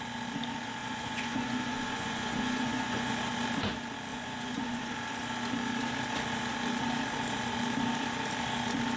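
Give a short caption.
KitchenAid stand mixer running with its wire whisk attachment, beating an egg into thick brownie batter in the steel bowl: a steady motor and gear whir.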